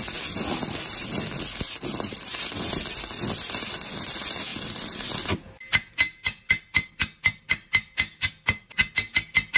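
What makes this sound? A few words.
welding tools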